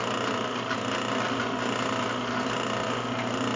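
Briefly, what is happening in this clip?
Drill press running, its bit drilling a hole through a steel sprocket plate, a steady motor hum under a dense cutting noise.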